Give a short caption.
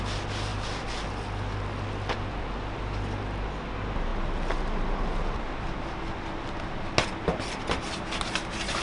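A plastic-gloved hand rubbing and smearing spiced sauce over thin flatbreads, making a soft, scratchy rustle. There are a few sharp knocks.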